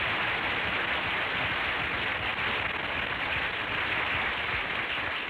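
Studio audience applauding steadily, on an old radio recording with the highs cut off.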